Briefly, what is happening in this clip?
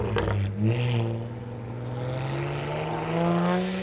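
Car engines accelerating as cars pull out one after another.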